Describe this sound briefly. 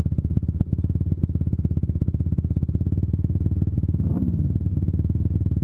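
The single-cylinder four-stroke engine of a 2004 Honda TRX450R quad, heard close up, idling with a rapid, steady pulse and mechanical clatter.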